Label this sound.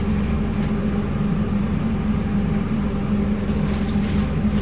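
motor drone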